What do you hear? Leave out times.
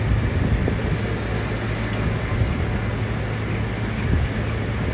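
Steady street traffic noise with a constant low engine hum.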